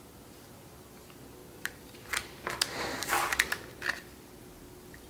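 Several small sharp clicks and a brief scraping rustle from a bread lame, a razor blade clipped to a wooden handle, being handled and worked at by both hands, clustered between about one and a half and four seconds in.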